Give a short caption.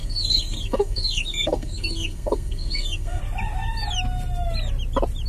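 Domestic chicks peeping nonstop, a rapid stream of high, downward-sliding peeps.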